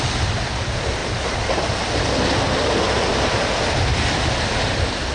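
Sea waves washing and breaking over jetty rocks, a steady surf noise, with wind buffeting the microphone as a low rumble.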